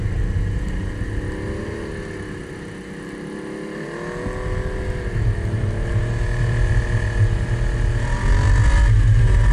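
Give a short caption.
Snowmobile engine revving up and down over and over as it rides, heard close from the rider's seat.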